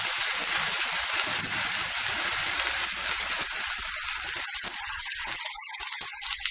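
Chutney paste sizzling in the hot oil of a tempering in a frying pan as it is stirred in, a steady hiss that gradually fades. A single sharp click near the end.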